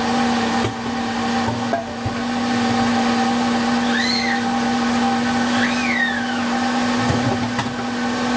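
Countertop blender running steadily at full speed, puréeing a green broccoli cheese sauce. It gives a constant motor hum.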